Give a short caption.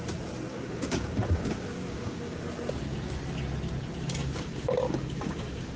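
Claw machine in an arcade: a steady mechanical hum with scattered sharp clicks and knocks from the claw mechanism and prizes.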